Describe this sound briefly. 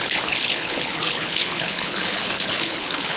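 Small waterfall splashing steadily into a rock pool, with many sharp drips of water falling from the rock ledge above.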